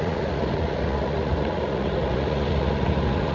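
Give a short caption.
Farm tractor's diesel engine running under load as it works a rotary tiller through deep paddy mud, steady and growing gradually louder.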